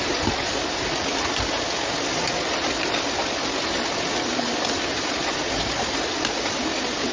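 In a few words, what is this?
plastic casing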